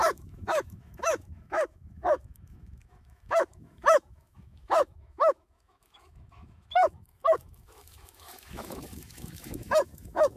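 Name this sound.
dog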